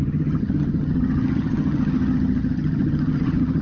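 A Ducati Hypermotard 950 SP's 937 cc Testastretta L-twin engine running steadily while the bike is ridden. Its pitch holds even, with dense, regular firing pulses.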